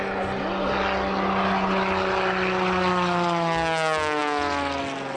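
Propeller-driven aerobatic airplane's piston engine droning loudly in flight, its pitch steady at first and then falling steadily over the second half.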